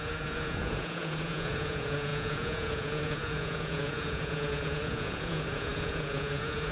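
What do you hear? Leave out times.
Syma X8HW quadcopter's motors and propellers whining steadily as heard from the GoPro mounted on it, the pitch wavering a little as the motors work to hold the heavy GoPro against gusty wind. Wind noise on the microphone runs underneath.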